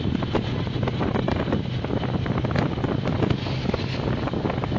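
Wind rushing over the microphone of a moving motorcycle, with a steady low engine hum underneath.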